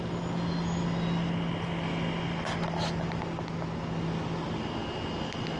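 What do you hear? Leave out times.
A steady low mechanical drone from a distant motor.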